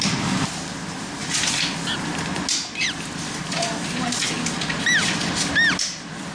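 Penguin chicks peeping: a faint falling peep about two and a half seconds in, then two short, high rise-and-fall peeps about a second apart near the end, over a steady low hum and a few faint clicks.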